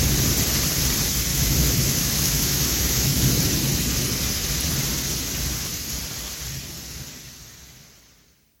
Sound effects > Natural elements and explosions
THUN-Samsung Galaxy Smartphone, MCU Distant Rumble, Distant Heavy Rain Nicholas Judy TDC
A distant thunder rumble and distant rain.